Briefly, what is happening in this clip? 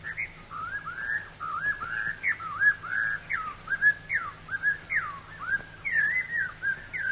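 A songbird chirping and warbling.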